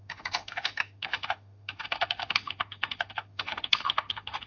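Fast typing on a computer keyboard: quick keystrokes in runs broken by short pauses, quieter than the surrounding speech.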